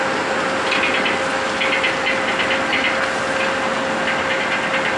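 Tour boat's engine running steadily: an even drone with a constant hum note through it and faint scattered ticks on top.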